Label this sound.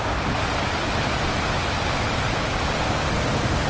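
ocean waves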